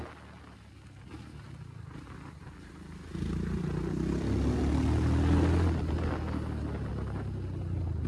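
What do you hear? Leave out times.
Royal Enfield Scram 411 single-cylinder motorcycle engine running, its pitch rising and falling with the throttle.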